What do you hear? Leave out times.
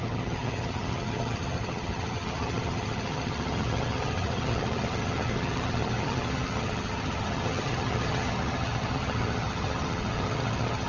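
Scania CN94UB Omnicity bus engine and driveline running steadily at cruising speed, heard from inside the saloon as a low drone with road noise.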